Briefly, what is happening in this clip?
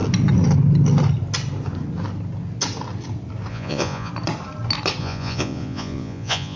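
Close-up chewing of crunchy honey cereal, with irregular sharp crunches.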